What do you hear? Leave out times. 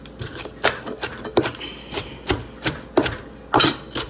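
Knife chopping green bell pepper finely on a wooden cutting board.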